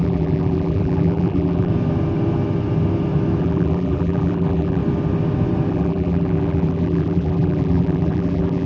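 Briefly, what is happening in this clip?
Steady mechanical hum with a constant tone over a low rumble, unchanging throughout.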